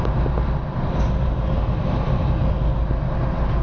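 Steady rumble of a tour boat underway: its engines running and the wake churning behind the stern.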